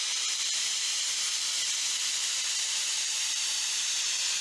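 Angle grinder with a thin abrasive disc grinding steel. It cuts in suddenly and runs steadily and loudly under load, grinding a part of the spindle end that stood slightly proud down flush.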